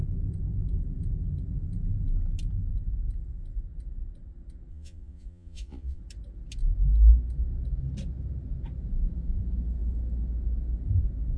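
Car running on a city street, heard from inside the cabin: a steady low road and engine rumble with scattered light ticks and rattles. A louder low thump comes about seven seconds in.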